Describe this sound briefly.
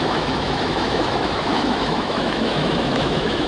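Steady flowing water of a small river running past the angler's spot, an even rushing sound that holds unchanged throughout.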